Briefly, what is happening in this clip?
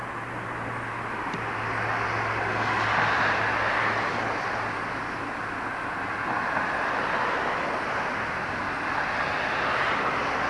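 Steady vehicle noise.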